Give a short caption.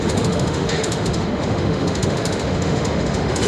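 Steady dining-room background noise, a low rumble with scattered light clicks.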